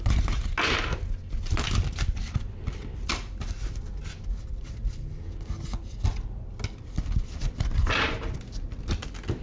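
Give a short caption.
Tarot cards being handled: scattered papery rustles, flicks and light taps, with a few louder swishes.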